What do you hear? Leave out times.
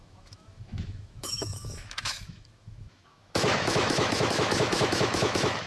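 Sharp metal clicks and clacks of an SKS-45 rifle being handled and loaded from a stripper clip.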